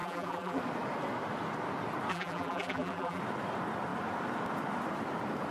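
Steady city street traffic noise, an even rush of engines and tyres, with two brief sharp ticks about two seconds in.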